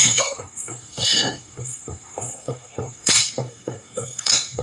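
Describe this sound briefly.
Kitchen utensils clinking: four sharp clinks spread through, over a faint, fast, regular pulsing.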